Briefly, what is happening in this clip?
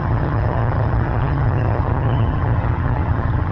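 Steady low rumble of distant engine noise with faint, slowly sliding tones, and a few short faint high chirps.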